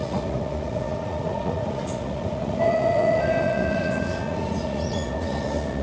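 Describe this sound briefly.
Kawasaki C151 MRT train running on the track, heard from inside the car: a steady rumble of wheels and running gear.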